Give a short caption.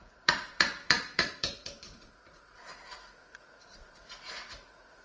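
A metal knife blade knocking and scraping against the inside wall of an enamelled cast-iron pot as it is worked around the edge of a baked plum cake, in two runs of quick, sharp clicks.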